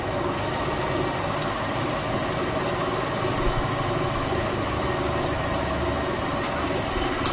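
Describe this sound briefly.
Machinery running steadily: an even rumble and hiss with several steady tones.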